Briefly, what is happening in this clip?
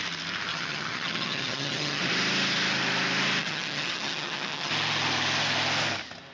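Modified pulling tractor's engine, fitted with chrome intake stacks, at full throttle under load.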